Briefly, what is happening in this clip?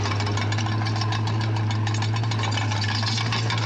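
Komatsu D31P crawler bulldozer's diesel engine running hard under load while pushing rock and soil.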